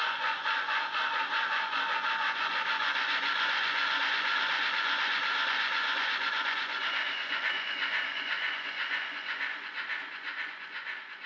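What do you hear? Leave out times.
Steam locomotive sound from a DCC sound decoder (Youchoos GWR Castle sound file on a Zimo MX658) through the model's small speaker: a hiss of steam.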